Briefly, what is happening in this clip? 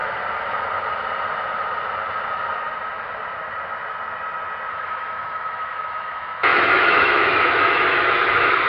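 John Deere 7530 tractor's six-cylinder engine running under load while pulling a seed drill, heard as a steady hissing rush without clear engine beats.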